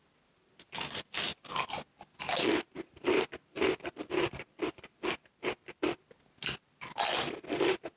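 Potato chips being chewed with a run of crunches, about two a second, starting about half a second in. The loudest crunches come about two and a half seconds in and again near the end.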